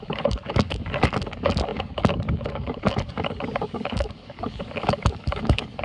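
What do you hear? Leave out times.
A wagon pulled by two large dogs rolling over rough grass, rattling and knocking continuously with uneven jolts and bumps.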